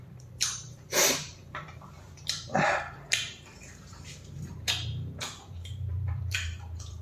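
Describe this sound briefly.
A person chewing food noisily.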